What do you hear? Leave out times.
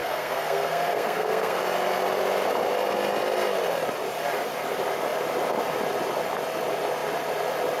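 Motorcycle engine and road noise while riding.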